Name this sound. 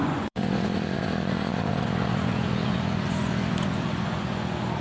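motor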